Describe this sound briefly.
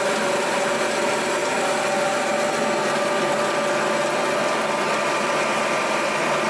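Butfering 240 long-belt sander switched on and spinning up to speed.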